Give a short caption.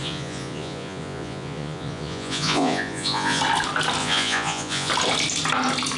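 Water pouring from a plastic watering can into potted houseplants, splashing and trickling onto soil and leaves.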